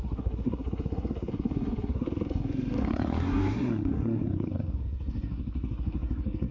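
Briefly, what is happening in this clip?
Dirt bike engine running under way, its pitch rising and falling several times as the throttle is opened and closed.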